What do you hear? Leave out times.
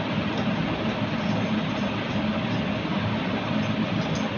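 Ceiling fan running, a steady whir with a low hum, with faint scattered clinks of bangles on the wrists.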